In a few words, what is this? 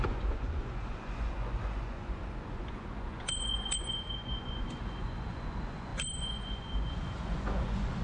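bicycle bell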